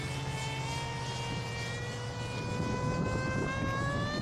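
Electric motor and propeller of an RC foam T-50 jet whining in flight at full throttle, a steady buzz that slowly rises in pitch.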